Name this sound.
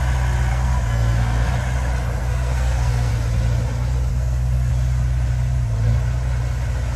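diesel engine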